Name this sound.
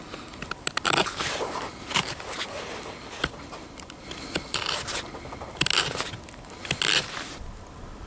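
knife whittling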